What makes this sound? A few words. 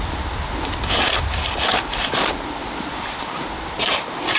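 hoe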